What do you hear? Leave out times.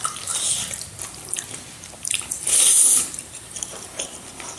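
Close-up mouth sounds of a person eating cooked gadha saag greens and rice by hand: biting and chewing, with frequent short crunches and smacks.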